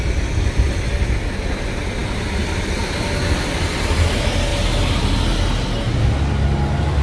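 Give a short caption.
Street traffic: a low vehicle rumble throughout.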